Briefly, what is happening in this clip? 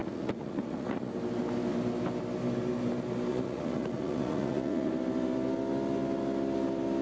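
Polaris RZR XP 900 HO side-by-side's parallel-twin engine with its SLP exhaust, running under load as the machine drives across sand.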